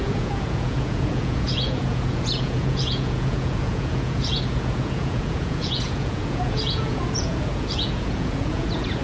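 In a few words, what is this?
house sparrow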